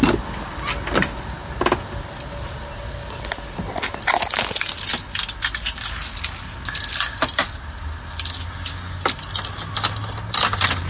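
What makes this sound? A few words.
diesel engine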